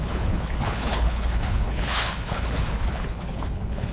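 Wind buffeting the microphone over the wash of choppy sea water around a boat, with a short rushing splash about one and a half seconds in.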